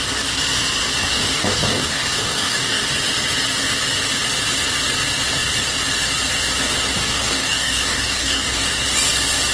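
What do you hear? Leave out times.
Sawmill saw cutting through wood.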